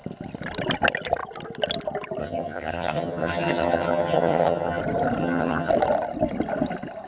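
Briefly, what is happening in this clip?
Scuba diver breathing through a regulator, heard underwater.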